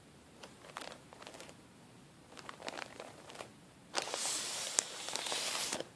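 Hand crinkling and rubbing a plastic bag filled with cotton balls: scattered soft crinkles at first, then a louder continuous crinkling for about a second and a half past the middle.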